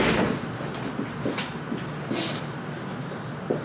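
A short, loud bang right at the start, then faint squeaks and strokes of a dry-erase marker writing on a whiteboard.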